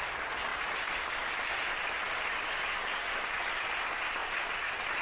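Concert hall audience applauding steadily, a dense even clapping.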